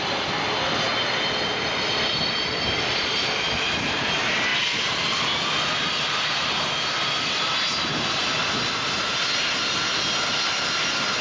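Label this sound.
jet engine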